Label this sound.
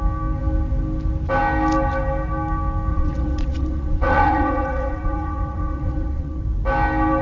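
bell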